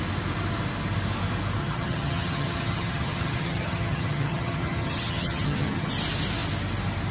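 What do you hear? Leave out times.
Steady hum of a double-movement drum powder mixer's electric motor and drive as its stainless conical drum turns.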